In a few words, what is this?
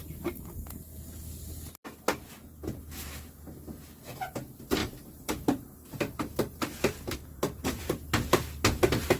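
hammer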